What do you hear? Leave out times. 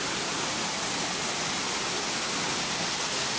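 Rocky stream water rushing over stones.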